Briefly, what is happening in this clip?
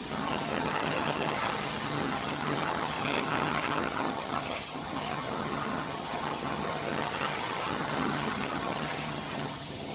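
High-pressure water jet from a Chemical Guys Torq Snubby pressure washer gun spraying onto a car tire and wheel: a steady hiss that swells and dips as the jet moves across the rubber and rim.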